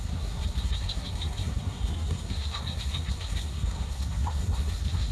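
Outdoor wildlife ambience: two runs of rapid, high chirping calls, then two short lower calls about four and a half seconds in, over a steady low rumble and a faint, steady high whine.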